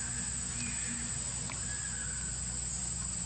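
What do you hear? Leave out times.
Steady high-pitched insect trill over a low outdoor hum, with a few faint short animal calls scattered through it.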